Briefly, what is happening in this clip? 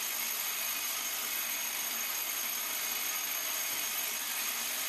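Vibratory bowl feeder running continuously, its bowl full of stamped steel compressor feet rattling as they are shaken around the track, with a steady high-pitched whine over the metallic clatter.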